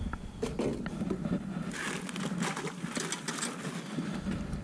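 Handling noise in an aluminium boat: scattered clicks, knocks and scrapes against the metal hull and gear, busiest in the middle.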